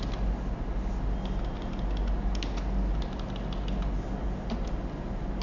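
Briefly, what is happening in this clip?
Computer keyboard being typed on: a run of irregular key clicks as a line of text is entered, over a steady low hum.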